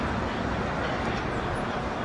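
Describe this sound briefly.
Steady outdoor city noise with a continuous rumble of road traffic, plus a few faint high chirps now and then.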